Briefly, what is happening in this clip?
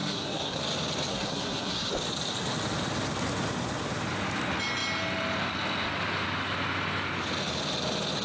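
New Holland combine harvester running while harvesting rice: engine and threshing machinery with belt-driven pulleys making a steady, loud mechanical din, with a couple of short knocks.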